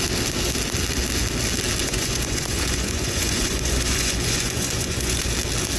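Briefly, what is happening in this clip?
Shielded metal arc (stick) welding with a 7018 electrode: the arc burns without a break, with a steady crackling sizzle, as a cover pass is run along a horizontal groove weld.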